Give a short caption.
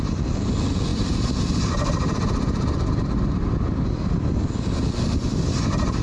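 Turbocharged 1994 Mazda Miata's 1.8 L four-cylinder engine, fitted with a Garrett GT2554R turbo, pulling hard and backing off several times, with turbo whistle and blow-off valve sounds as it comes off boost. Heavy wind and road noise on an outside, hood-mounted microphone runs under it.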